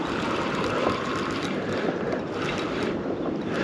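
Steady lakeside wind and water noise on the microphone, with a few faint scattered clicks.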